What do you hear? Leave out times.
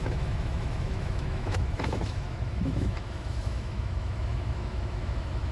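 Low steady hum of a Volvo V60 at idle.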